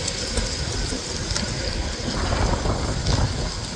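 Wind buffeting a phone microphone while riding a bicycle: a low, uneven rumble with road noise and a few faint clicks.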